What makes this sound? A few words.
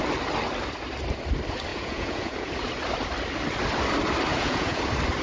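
ocean waves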